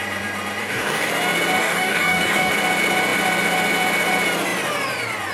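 Electric stand mixer running with its whisk, beating the liquid cake ingredients: its motor whine rises in pitch as it speeds up about half a second in, holds steady, then winds down to a stop near the end.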